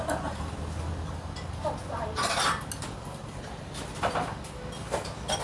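Dishes and utensils clinking against bowls, several short separate clinks, over a steady low hum.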